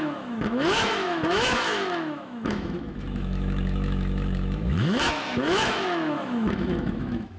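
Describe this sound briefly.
Ferrari 458's naturally aspirated V8 through a Novitec exhaust, revved in repeated quick blips that rise and fall in pitch, in three bursts with a steady idle between them.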